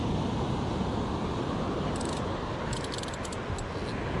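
Steady rush of shore surf and wind with a low rumble on the microphone. Brief clusters of light clicking come about one and a half seconds in, again a second later, and near the end as the spinning reel is handled.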